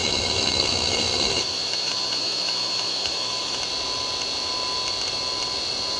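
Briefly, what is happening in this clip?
IBM Travelstar DVAA-2810, a 2.5-inch three-platter hard drive, seeking rapidly and without pause under a seek benchmark: dense seek chatter from the head actuator over a steady high whine.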